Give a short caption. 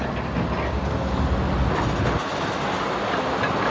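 Matador crawler excavator's diesel engine running, pulling harder for long stretches as it digs and swings, with hydraulic whine.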